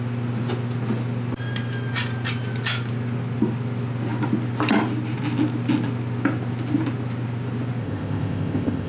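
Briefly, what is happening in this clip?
Ratcheting clicks of one-handed bar clamps being tightened, with light wooden knocks as a dovetailed wooden hive box is pressed together and squared.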